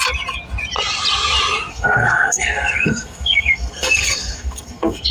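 Birds chirping several times, with a few sharp knocks and clicks and two short hissing noises.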